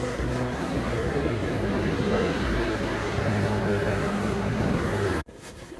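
Vehicle engine hum with traffic noise. It cuts off suddenly about five and a half seconds in, leaving quieter background sound.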